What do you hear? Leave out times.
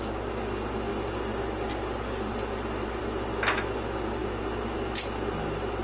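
Steady machine hum, like a fan or blower running in a workshop, with four light wooden clacks as carved wooden hold-down pieces are pulled free of their board and handled.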